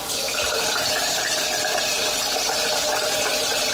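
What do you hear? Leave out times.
Water tap running steadily into a bathroom sink.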